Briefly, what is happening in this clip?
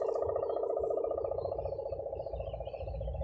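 Sendaren kite hummer of the 'mesin brujul' kind droning in the wind on a high-flying winged kite.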